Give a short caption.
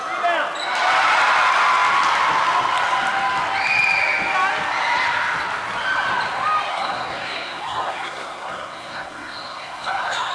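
Sounds of a basketball game on a gym's hardwood court: the ball bouncing, shoes squeaking and players' and spectators' voices echoing in the hall.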